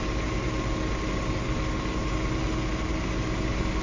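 Steady background hum and hiss with a few faint steady tones, unchanging throughout.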